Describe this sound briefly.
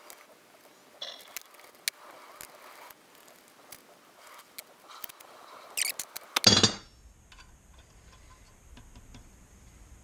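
Irregular metallic clinks, clicks and clatter of hand tools and loose engine parts as a Briggs & Stratton horizontal-shaft engine is taken apart for a valve job.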